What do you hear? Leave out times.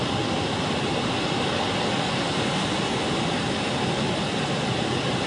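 Steady roar of the Moconá falls mixed with wind rushing over the microphone, heard from a moving inflatable boat close beside the falling water.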